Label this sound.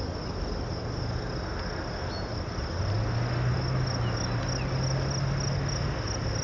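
insect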